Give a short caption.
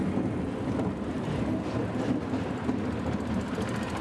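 Bruco Mela caterpillar coaster train running round its track, heard from on board: a steady rumble of its wheels on the steel rails.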